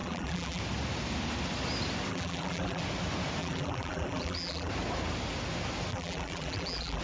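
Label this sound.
ambient noise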